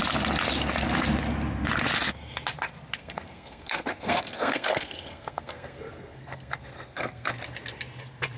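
Thin plastic drink bottles crinkling for about two seconds as a seed-filled bottle is turned upside down and fitted into a cut-off bottle base. Then come scattered clicks and taps of plastic.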